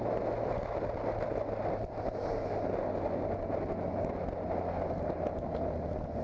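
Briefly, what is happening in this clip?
Motorcycle engine and exhaust under way at road speed, the note rising and falling with the throttle.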